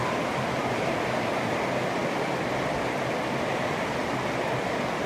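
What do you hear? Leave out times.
Heavy rain pouring down steadily onto a brick-paved yard and garden plants.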